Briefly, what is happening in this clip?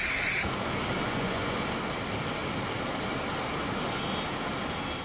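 Fast-flowing floodwater rushing in a torrent, a steady dense noise.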